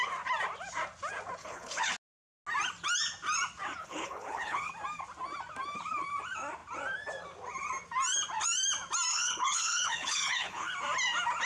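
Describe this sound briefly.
A litter of young puppies whining and crying together: many overlapping high-pitched cries that rise and fall, swelling into louder bursts of crying several times. It is the crying of hungry pups wanting milk.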